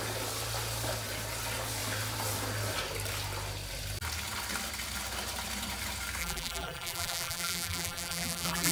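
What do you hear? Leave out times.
Steady hiss of water running from a hose into a plastic bucket while lime powder is mixed into it.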